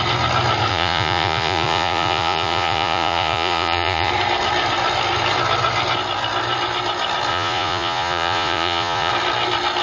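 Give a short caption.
Small electric citrus juicer running, its motor spinning the reamer under an orange half pressed down on it with a steady whir.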